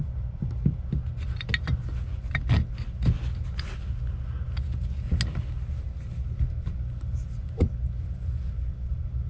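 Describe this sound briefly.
Adjustable wrench on the cap of a brass water pressure regulator valve, giving scattered short metal clicks and taps as the cap is worked loose, over a steady low hum.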